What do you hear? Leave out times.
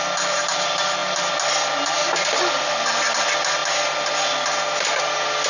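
Chalk drawing on a chalkboard: faint, irregular short scratches and taps of the stick against the board.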